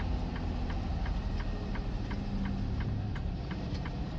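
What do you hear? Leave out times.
Semi-truck engine and road noise, a steady low rumble.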